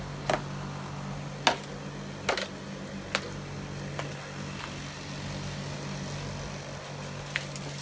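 Footsteps in sandals on wooden steps and a stone garden path, a sharp tap roughly every second, over a steady low hum.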